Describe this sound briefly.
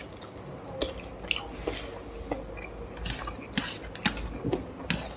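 Two people eating curry and rice by hand, close to the microphone.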